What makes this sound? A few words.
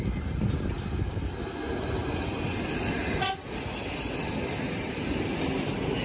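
electric train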